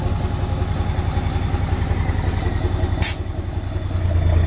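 Mitsubishi Fuso truck's diesel engine running steadily with a low hum. About three seconds in comes one short, sharp burst of hiss, and in the last second the engine grows louder.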